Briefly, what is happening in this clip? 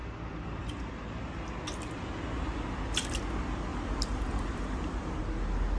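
Rubber rain boots squelching and sucking through thick wet mud as the wearer steps and shifts, with a few sharp wet clicks.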